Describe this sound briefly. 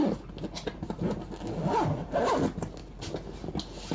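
Zipper on a Ju-Ju-Be Be Right Back backpack diaper bag being pulled in several short rasping strokes.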